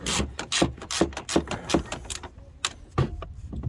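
Socket ratchet clicking in a run of sharp clicks, about two or three a second, as it is worked on a 10 mm bolt. The clicks thin out after about two and a half seconds.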